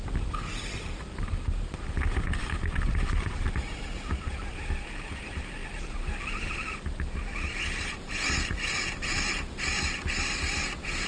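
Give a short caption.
1:10 scale RC crawler trucks driving over snow: the motor and gears running, with many short knocks and scrapes as the trucks bump over the snow, over a constant low rumble of wind and handling noise on the microphone.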